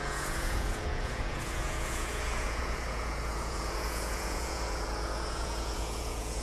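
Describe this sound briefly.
An engine running steadily at idle, its pitch unchanging throughout.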